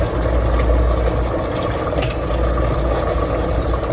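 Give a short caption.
A metal ladle stirring pork menudo stew in a stainless steel pot: light clinks and scraping.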